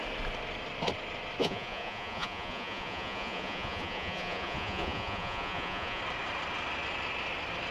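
Inline-four turbo diesel of a GAZelle NN truck idling steadily. Three or four brief light knocks come between about a half and two and a half seconds in.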